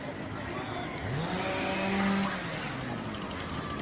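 A motor revving: its pitch rises sharply about a second in and holds high for about a second, along with a burst of hissing near the middle.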